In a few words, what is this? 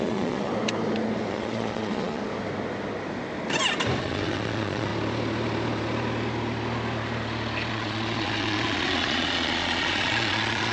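motorcycle engine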